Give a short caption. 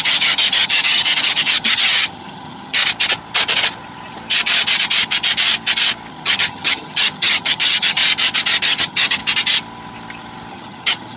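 Compressed-air spray gun spraying a textured coat of Plexibond mixed with cement onto a speaker box, hissing in many short bursts with brief gaps as the trigger is pulled and released.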